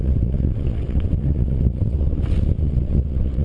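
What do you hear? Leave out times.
Wind buffeting the microphone of an action camera on a mountain bike descending fast on a dirt singletrack. There is a steady low rumble from the tyres and the rush of air, broken a few times by sharp knocks as the bike rattles over rough ground.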